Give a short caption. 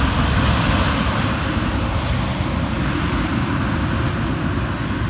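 Jet engines of a twin-engine wide-body airliner on its landing rollout on a wet runway, with reverse thrust throwing up spray.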